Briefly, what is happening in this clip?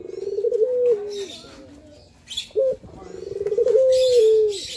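Male ringneck dove (puter) singing its manggung coo.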